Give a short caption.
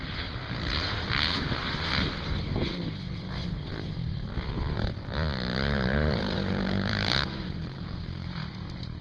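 Dirt bike engines running and revving, the pitch rising and falling with the throttle.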